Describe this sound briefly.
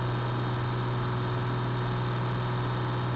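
Aircraft engine during takeoff.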